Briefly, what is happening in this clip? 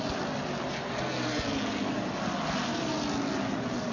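A pack of super late model stock cars racing on a short oval, several V8 engines running hard at once. The engine notes rise and fall over and over, the pitch dropping as each car passes.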